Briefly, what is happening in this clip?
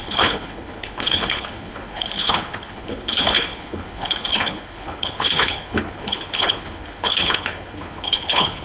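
Hand-cranked wooden automaton turning.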